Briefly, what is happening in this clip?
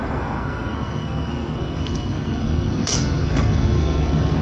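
Drean Excellent 166 front-loading washing machine running.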